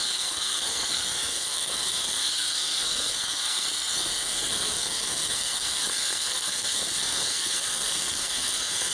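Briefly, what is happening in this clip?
Slurry (wet abrasive) blasting nozzle hissing steadily as it strips paint from a concrete wall, with an engine running underneath.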